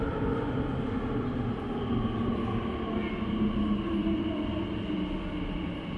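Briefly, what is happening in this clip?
Elizabeth line Class 345 electric train arriving into an underground platform.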